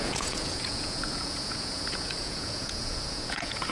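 Insects chirring steadily, with one sharp click about a third of a second in and a few softer clicks and a short rustle near the end.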